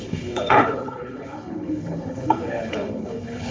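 Glassware clinking twice, a hard object knocked or set down on glass: a loud clink less than a second in that rings briefly, and a lighter one about two and a half seconds in.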